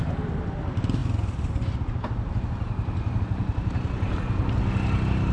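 Boda boda motorcycle engine running steadily while riding, heard from the pillion seat, with wind rumbling on the microphone.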